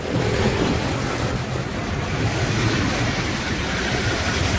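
Road traffic at a busy junction: a steady wash of engine and tyre noise from passing auto-rickshaws and cars.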